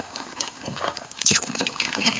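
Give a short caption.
Close-miked slurping and chewing of spicy cold noodles (bibim naengmyeon) eaten with chopsticks, in repeated irregular bursts of wet mouth sounds.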